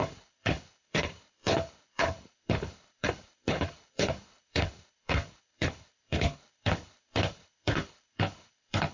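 Footsteps on a solid metal surface at an even walking pace, about two steps a second. Each step is a sharp knock that dies away quickly.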